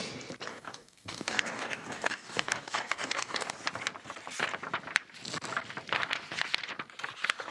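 A folded paper sheet being unfolded and handled, rustling and crinkling in quick crackly bursts, with a short pause about half a second in.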